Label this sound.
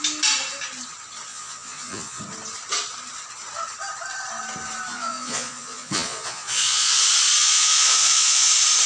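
hiss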